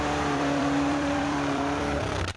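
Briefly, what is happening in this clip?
Off-road 4x4's engine revving hard under load as it ploughs through deep mud and water. Its pitch rises and falls as the throttle is worked.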